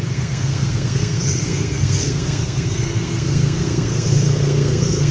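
Steady low hum of an engine running, rising slightly toward the end, with a few short high-pitched squeaks over it.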